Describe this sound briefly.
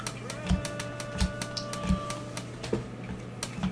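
A stack of trading cards being flipped through one card at a time in gloved hands.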